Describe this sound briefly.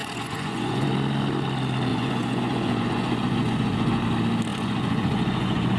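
Light aircraft's propeller engine running as a floatplane taxis on the water.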